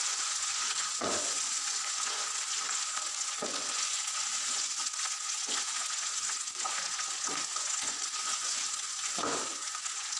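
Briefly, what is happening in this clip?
Sarson ka saag (mustard greens) sizzling as it fries in hot desi ghee with garlic and ginger: a steady frying hiss that slowly eases as the greens go in and are worked through. A spatula scrapes and taps against the nonstick pan now and then as it is stirred.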